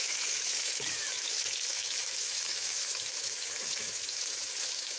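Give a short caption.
Fish pieces frying in hot oil in a pan: a steady sizzle with scattered sharp pops.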